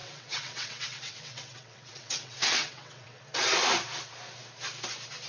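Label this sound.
scoop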